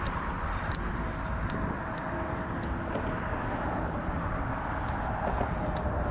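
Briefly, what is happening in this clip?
Steady road traffic on the bridge, cars passing in a continuous rush, with a few faint clicks.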